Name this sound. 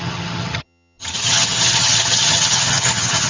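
frying onions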